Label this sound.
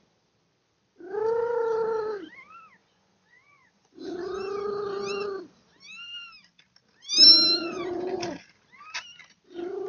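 cat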